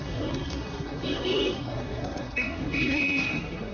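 Two short car-horn toots over street and crowd noise: one about a second in, and a second, louder one about three seconds in.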